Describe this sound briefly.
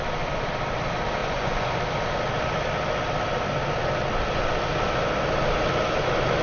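Massey Ferguson tractor engine running steadily under load, heard from inside the cab as it pulls a power harrow through the seedbed, with a thin steady whine over the engine noise.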